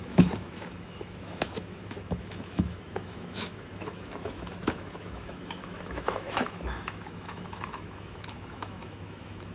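Unpacking a toy: scissors cutting open a cardboard toy box, then a plastic toy car being pulled out and handled. The sound is scattered light clicks and crinkles, the sharpest under half a second in.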